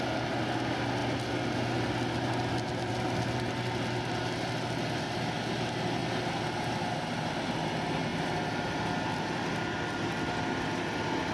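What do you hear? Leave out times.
Case IH Quadtrac 580 tracked tractor working a field, its diesel engine running steadily under load together with the rushing, clattering noise of the disc harrow it pulls through the stubble.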